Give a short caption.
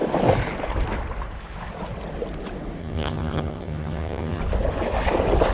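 River water rushing and splashing, with wind rumbling on the microphone.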